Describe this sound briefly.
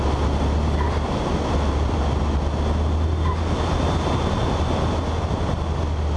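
Turbocharged 2.0 L four-cylinder of a Ford Focus ST driving, heard from the hood under heavy wind and road noise.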